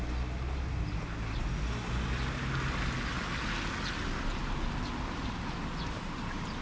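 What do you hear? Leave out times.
Rainy street ambience: a steady hiss of rain and wet road noise.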